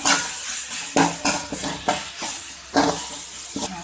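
A spatula scraping and knocking against a pan while stirring tomatoes and green chillies frying in oil, about one stroke a second, over a steady sizzle.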